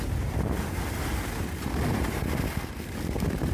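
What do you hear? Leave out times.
Skis sliding and scraping down a groomed run with wind rushing over the microphone, a steady noise broken by irregular rubs and knocks from the phone carried in the skier's coat.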